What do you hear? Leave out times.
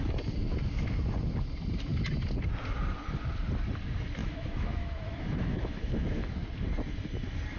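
Mountain bike riding over dirt singletrack: wind buffeting the camera microphone over the rolling tyre noise, with frequent clicks and rattles from the bike on rough ground.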